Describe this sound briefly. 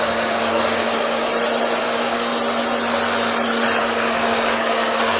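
Octa Takayama electric fabric cutting machine running as it cuts through a stack of fabric layers.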